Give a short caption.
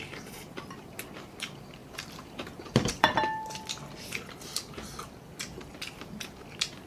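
Close-miked eating of sauced fried chicken: wet chewing and lip-smacking clicks throughout.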